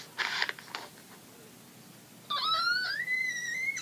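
A child's voice letting out a long, high-pitched whining wail that starts about two and a half seconds in and rises steadily in pitch. Faint rustling comes before it, in the first second.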